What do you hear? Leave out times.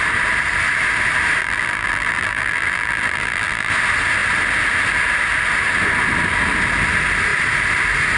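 Steady rush of freefall air over a helmet-mounted camera's microphone, an even, unbroken wind roar.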